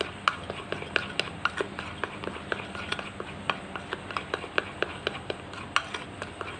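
Metal spoon stirring thick egg-white glaze in a small ceramic bowl, clicking and scraping against the bowl several times a second as mocha paste is blended in.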